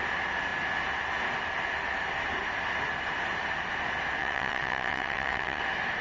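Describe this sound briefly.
Moving train heard from inside the carriage: a steady rumble and hiss of running noise with a constant high whine over it.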